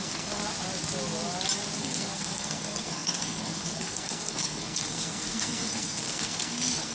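Wagyu steak sizzling on a hot teppanyaki griddle, with repeated sharp clicks and scrapes of metal spatulas against the hotplate; the loudest click comes near the end.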